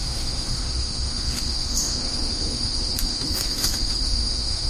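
Crickets chirring in a faint, steady high drone, with a few light clicks about three seconds in.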